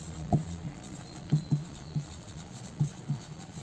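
Whiteboard marker writing on a whiteboard: a series of short, faint strokes as the words are written.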